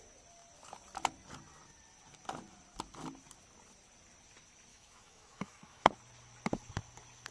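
Vines and twigs being pulled and snapped off by hand, with leaves rustling: a run of scattered sharp cracks, the loudest a little after five and a half seconds in.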